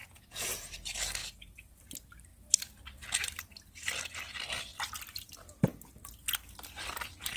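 Cucumbers being washed by hand in a plastic basin of water: small irregular splashes and drips, with cucumbers squeaking and rubbing against each other and the basin. One sharp knock about five and a half seconds in.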